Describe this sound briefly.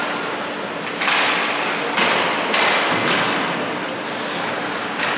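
Ice hockey play in a rink.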